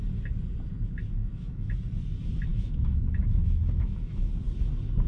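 Steady low road and tyre rumble inside a Tesla's cabin while driving, with the turn-signal indicator ticking evenly, about one and a half ticks a second. The sound cuts off suddenly near the end.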